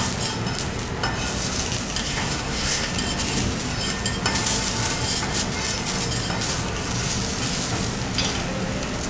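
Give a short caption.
Abalone in the shell sizzling on a steel teppanyaki griddle, with metal spatulas scraping and clicking against the plate throughout.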